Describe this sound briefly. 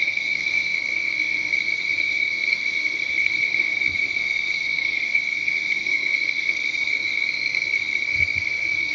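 Chorus of night insects, a steady unbroken high-pitched trill, with a faint low drone underneath.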